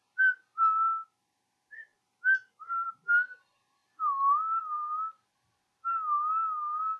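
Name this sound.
whistling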